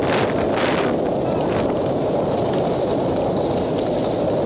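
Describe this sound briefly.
Wind buffeting the camera microphone: a loud, steady low rumble.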